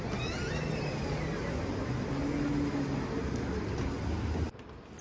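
Steady low rumble of road traffic. It drops suddenly to quieter background noise shortly before the end.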